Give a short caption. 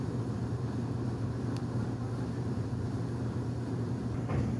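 Steady low mechanical drone of running machinery.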